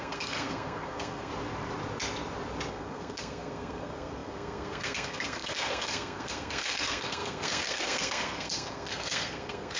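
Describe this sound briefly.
Metal spoon and table knife scraping and tapping in a baking-paper-lined tray while pressing a sticky marshmallow and puffed-rice mixture into place. Irregular clicks and scrapes with short pauses, busiest in two stretches.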